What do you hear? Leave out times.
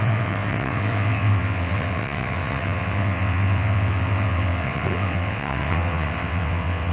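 Crawler pile-driving rig's engine running with a steady low drone while its winch hoists a concrete pile upright. The pitch of the drone dips and rises a few times as the load changes.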